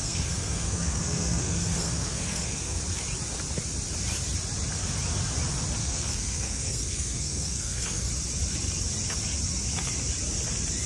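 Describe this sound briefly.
Steady high-pitched chorus of insects trilling.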